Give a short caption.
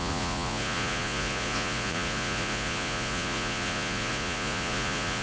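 Fire engine idling steadily.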